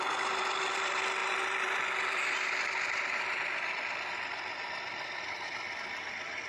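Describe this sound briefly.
Model CN ES44 and Dash 8 diesel locomotives pulling a train, with a steady diesel engine sound and running noise.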